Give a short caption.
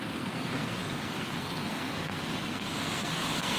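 Road traffic on a rain-wet city street: cars and trucks pass one after another, their tyres hissing on the wet road, swelling and fading several times over a low engine hum.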